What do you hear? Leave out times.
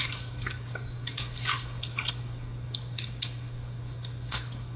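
Paper crafting handling: scattered light clicks, taps and brief paper rustles as small card pieces and adhesive foam dots are handled on the work surface, over a faint steady hum.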